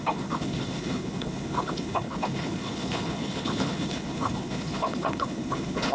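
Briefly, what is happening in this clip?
Domestic chickens clucking.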